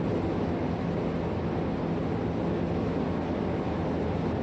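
Milwaukee core drill running steadily as it cores into a wall: a constant motor hum over an even, rough grinding noise.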